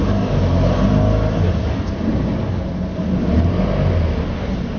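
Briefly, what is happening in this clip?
Tour boat's motor running steadily underway, heard from aboard, a constant low drone.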